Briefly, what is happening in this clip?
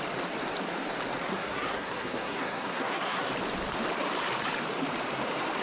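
Shallow mountain trout stream rushing steadily over rocks and riffles, with a few faint ticks and splashes here and there.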